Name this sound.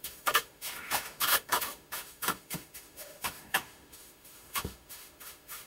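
tapping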